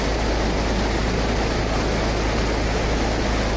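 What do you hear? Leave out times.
Floodwater rushing across a mountain road, a steady rush of water.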